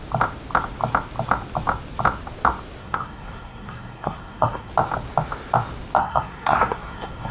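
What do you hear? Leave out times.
A cat licking the top of an empty beer bottle.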